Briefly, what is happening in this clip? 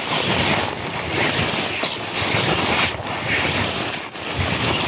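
Outdoor forest ambience.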